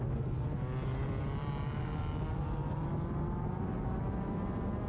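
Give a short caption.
Four-cylinder race car engines running hard in a figure-8 race. A steady engine drone runs throughout, with engine notes rising and falling as the cars accelerate and slow through the turns.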